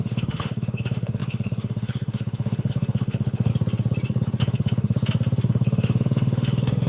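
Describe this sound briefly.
Suzuki Satria FU 150cc single-cylinder four-stroke motorcycle engine in a homemade buggy, running under way, with many knocks and rattles from the ride.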